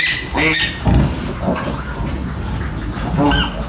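Newborn piglets giving short, high squeals while suckling a Gloucester Old Spot sow: a couple near the start and one near the end, with a quieter stretch between.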